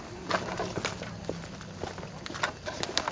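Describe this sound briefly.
Footsteps with scattered small clicks and knocks, under faint voices in the background.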